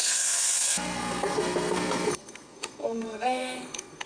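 Coffee beans pour from a paper bag into the clear hopper of a small electric coffee grinder with a dense rattling hiss. The grinder motor then runs with a steady hum and a crackle of beans for about a second and a half and stops abruptly.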